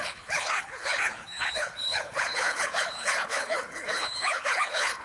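Several dogs barking, many short barks in quick succession.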